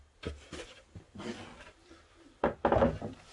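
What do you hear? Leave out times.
Cordless drill boring holes through a laminated wooden furniture board, with a steady motor whine.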